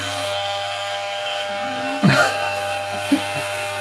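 Corded electric hair clippers running with a steady electric buzz while trimming a man's beard. A brief voice sound a little past halfway is the loudest moment.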